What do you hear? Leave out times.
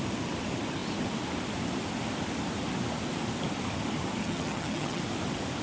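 A shallow stream running over a stony bed: a steady rushing of water.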